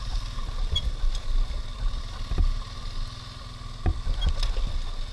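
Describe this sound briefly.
Engine of a 2x2 all-wheel-drive motorcycle running steadily, with scattered sharp knocks and clatter.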